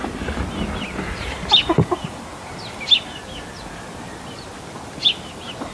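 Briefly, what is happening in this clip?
Hens clucking and chirping softly.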